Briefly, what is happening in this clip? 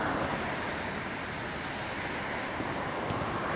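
Road traffic noise: a continuous rush of passing vehicles that swells and fades several times.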